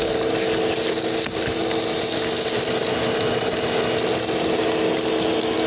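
Ridgid shop vacuum running steadily, a motor whine over air rushing through the hose as it sucks loose dirt up out of a deep post hole. One sharp click about one and a half seconds in.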